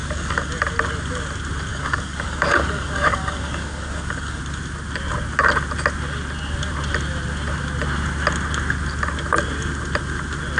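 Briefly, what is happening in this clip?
An engine running steadily with a low hum.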